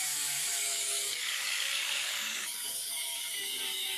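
Handheld grinder with an abrasive disc grinding over a car's front fender, a steady loud abrasive whir as it strips thick body filler and paint down toward bare metal. The tone shifts slightly a couple of times.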